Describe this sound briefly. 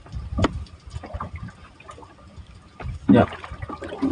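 Water lapping and splashing against the hull of a small wooden boat, with scattered short knocks on the boat, over a faint steady high tone.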